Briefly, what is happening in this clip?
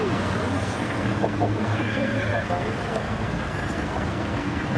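Street traffic: car engines running and shifting in pitch as vehicles move off, with people talking.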